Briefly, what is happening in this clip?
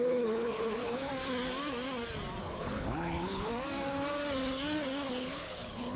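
Several radio-controlled short course trucks racing together, their motors running at once, each one's pitch rising and falling with the throttle.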